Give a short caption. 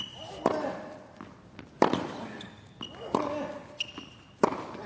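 A long tennis rally on a hard court.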